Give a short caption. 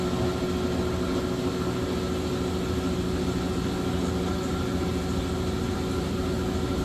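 Maytag washing machine running: a steady motor hum with a low rumble and a thin whine.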